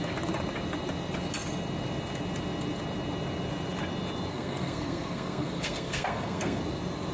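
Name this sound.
packing machine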